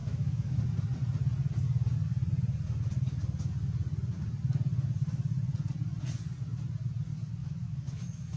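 A steady low rumble, with a few faint clicks, one a little stronger about six seconds in.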